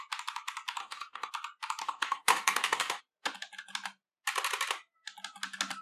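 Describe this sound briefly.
Typing on a Logitech MK345 full-size membrane keyboard: a fast run of keystrokes.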